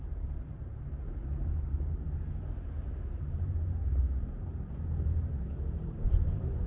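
Low, steady rumble of motor traffic, with a short louder knock about five and a half seconds in.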